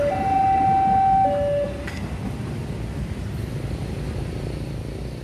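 Level-crossing warning alarm sounding two alternating tones, a higher and a lower one each held about a second, which stops about two seconds in. Underneath, the low rumble of the passing train fades as it draws away.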